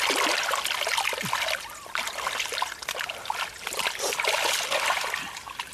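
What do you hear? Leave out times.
Hands splashing and sloshing through shallow muddy water, groping in the mud for fish.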